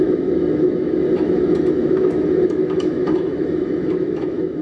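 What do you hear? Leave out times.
Ball-peen hammer striking a red-hot steel bar to bend it around the post of a bending jig held in a bench vise.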